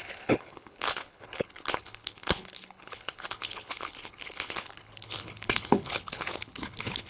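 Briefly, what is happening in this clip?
Plastic wrapping on a Captivz toy egg crinkling and tearing as it is peeled off and the egg is worked open by hand: a continuous run of irregular crackles and sharp clicks.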